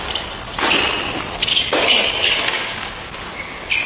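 Tennis ball struck by rackets in a doubles rally: three sharp hits, about a second in, about two seconds in and near the end, each with a short ring after it.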